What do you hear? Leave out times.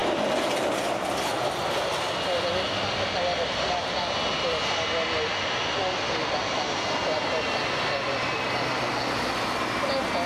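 Boeing 757's two Rolls-Royce RB211-535E4B turbofan engines running at taxi power as the airliner rolls along the taxiway: a steady jet whine with thin high tones over a rushing hiss.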